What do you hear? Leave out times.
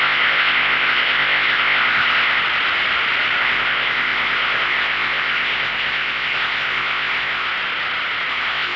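Steady wind rush over the microphone of a camera on a motorcycle riding at road speed, loud and unchanging.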